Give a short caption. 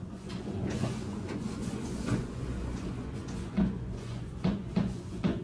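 Aluminium frame parts and panels being handled and knocked together: a series of knocks and rattles.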